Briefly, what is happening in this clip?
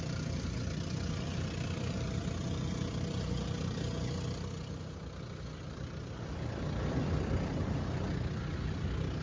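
Outrigger boat's engine running steadily underway, a continuous low drone mixed with the rush of water and wind.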